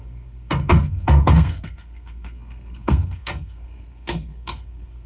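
Sharp knocks from a cat batting at the blades of a spinning ceiling fan. Four quick, loud hits come about half a second in, then two pairs of lighter ones.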